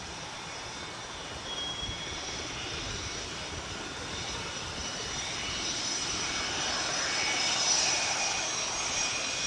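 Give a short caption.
Twin General Electric F404 turbofans of an F/A-18D Hornet on the ground, taxiing: a steady jet rumble with a high-pitched turbine whine.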